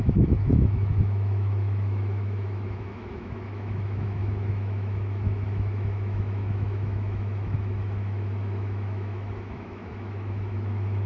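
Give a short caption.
PowerPac 16-inch wall fan running with a steady low motor hum.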